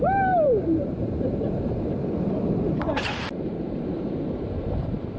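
Whitewater rapids churning loudly around an inflatable raft. A person gives one rising-and-falling yell near the start, and a short sharp hiss of spray comes about two and a half seconds in.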